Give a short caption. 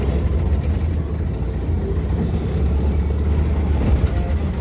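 Steady low engine drone of a moving motor vehicle, with road noise over it throughout.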